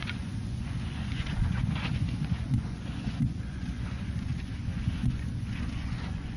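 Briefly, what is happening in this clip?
Wind rumbling low on the microphone with a faint hiss, broken by three sharp clicks.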